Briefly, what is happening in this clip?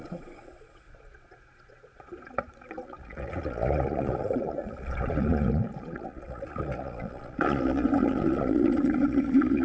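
Underwater wet arc welding heard through a diver's helmet.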